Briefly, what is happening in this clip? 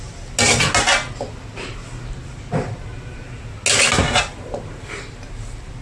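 Kitchen utensils clinking and scraping against pots and dishes in a handful of short bursts.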